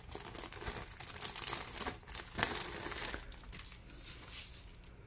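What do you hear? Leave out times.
A thin clear plastic bag crinkling as it is handled and slid off a sprue of grey plastic model-kit parts.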